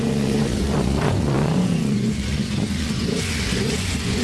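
Superbike engines revving, their pitch falling and rising again between about a half and two seconds in.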